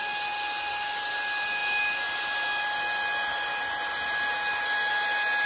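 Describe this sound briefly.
Hans 86110 3/4-inch drive twin-hammer air impact wrench running free with no load, a steady high whine over the hiss of its exhaust air, held at full speed.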